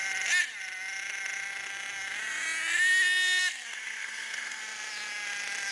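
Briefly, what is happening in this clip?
HPI Savage X RC monster truck's F4.6 nitro engine, a small two-stroke, being broken in: it revs in repeated short throttle bursts, about ten of them, with a couple of longer held runs, and falls back to a lower buzzing idle between them.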